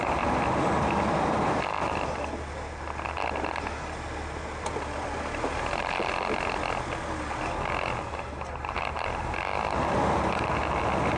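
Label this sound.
off-road vehicle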